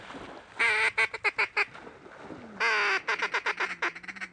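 Loud, close quacking in a hen mallard's cadence: a long quack followed by a quick run of shorter quacks, heard twice, the second run louder and longer.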